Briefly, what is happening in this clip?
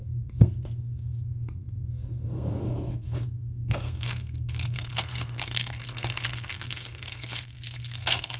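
Thin clear plastic wrapper crinkling and tearing as it is peeled off a stack of trading cards.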